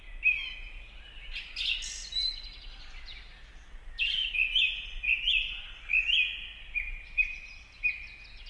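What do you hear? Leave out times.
Wild birds chirping and singing: quick falling whistled notes.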